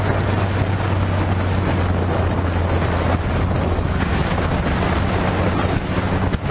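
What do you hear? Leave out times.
Motorcycle engine running at steady highway speed under heavy wind rush on a helmet camera.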